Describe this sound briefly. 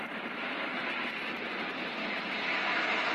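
Four-engine jet airliner on final approach.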